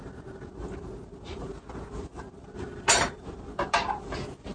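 Kitchen utensil handling: a table knife scraping a raw egg out of a small glass dish into a mixing bowl, with a sharp clink about three seconds in and a few lighter taps soon after. A steady low hum runs underneath.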